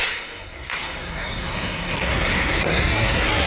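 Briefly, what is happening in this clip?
Firecrackers in a burning Ravan effigy going off: scattered sharp cracks and pops.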